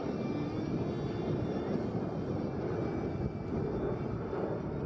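Jet engine noise from a formation of F-16 Fighting Falcons flying overhead, loud and steady.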